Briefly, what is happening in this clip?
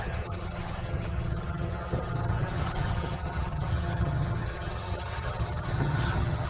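Wind buffeting the microphone with an uneven low rumble, over a steady faint hum from the boat.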